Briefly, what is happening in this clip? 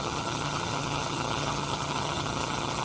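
Kawasaki W800 CAFE's air-cooled vertical-twin engine with a 360° crank, running on the road at a steady cruise, its exhaust pulsing evenly, with wind and tyre noise underneath.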